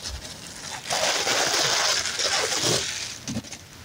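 Rustling and crinkling as a curly wig and its packaging are handled, loudest from about one to three seconds in.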